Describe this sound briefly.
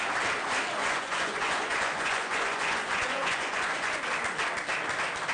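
Audience applauding, a steady round of many hands clapping.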